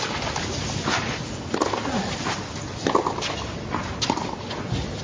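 Tennis rally on a clay court: a string of sharp racquet strikes and ball bounces, with the players' footsteps on the clay.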